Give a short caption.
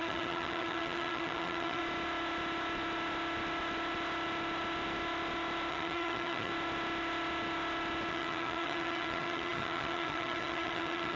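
The nitro glow engine and rotors of a Hirobo Sceadu EVO .30 radio-controlled helicopter, heard from a camera mounted on the helicopter itself. It runs very loud at a steady pitch.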